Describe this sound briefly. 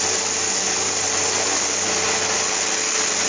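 Pressure washer running continuously: a steady motor-and-pump hum under the loud hiss of the water jet blasting moss and grime off brick and concrete.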